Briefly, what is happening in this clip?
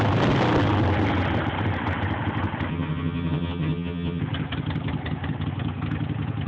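Engine of a 1964 900cc Harley-Davidson V-twin, freshly pieced back together, idling steadily.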